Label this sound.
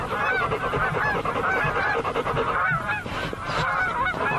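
geese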